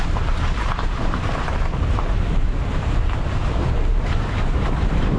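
A car driving along a rough, broken road, heard through a microphone on the outside of the car: a loud, steady rumble of heavy wind buffeting with road and vehicle noise underneath.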